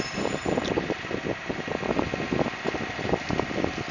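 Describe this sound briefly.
A heavy diesel lorry engine running steadily, with louder rumbling bursts coming and going several times.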